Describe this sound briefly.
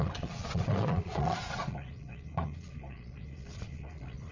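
Sticky, wet bread dough scraped from a mixing bowl with a spatula and dropped into a loaf pan.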